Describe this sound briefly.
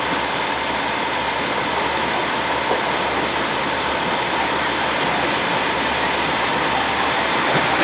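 Four-car JR KiHa 40-series diesel railcar train (KiHa 40 and KiHa 47 cars) pulling into a station: diesel engines running and wheels rolling on the rails.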